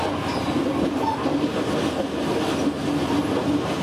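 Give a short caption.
Running noise of the KA Progo passenger train, heard from inside its vestibule while in motion: a loud, steady rumble of wheels on rail with scattered clacks.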